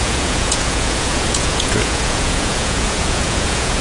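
Steady hiss of background noise, with a few faint, sharp keyboard key clicks in the first two seconds.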